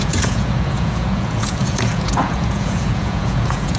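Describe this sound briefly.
Baby fox squirrels moving about in a cloth-lined cardboard box: scattered light scratches and taps of small claws on cardboard and fabric.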